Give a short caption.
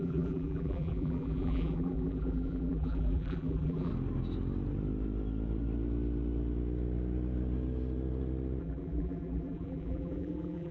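Kawasaki Z900's inline-four engine pulling away and accelerating through the gears, its pitch climbing in each gear and dropping back at the upshifts.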